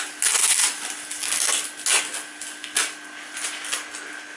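Clear adhesive tape being peeled off a cork rod grip and crumpled, in a series of short rips, the loudest about half a second in. The tape sleeve that held the freshly glued cork repair in shape is being removed.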